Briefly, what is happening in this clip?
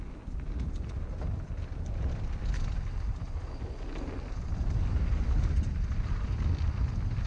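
Wind buffeting a helmet-mounted microphone over the rumble of mountain bike tyres on a dry dirt trail, with scattered clicks and rattles from the bike.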